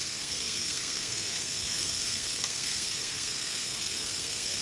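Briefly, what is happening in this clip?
Pork belly slices and sliced green onion sizzling in a nonstick frying pan.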